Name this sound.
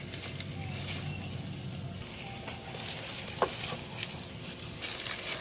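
grass rustling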